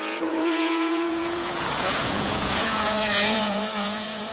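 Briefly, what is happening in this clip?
Rally cars passing one after another at full speed, engines revving hard with quick gear changes and lifts off the throttle.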